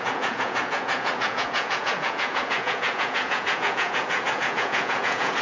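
Ex-Canadian National 0-6-0 steam locomotive No. 7470 working up a grade, its exhaust beating in rapid, even chuffs about five or six a second, growing slowly louder as it approaches.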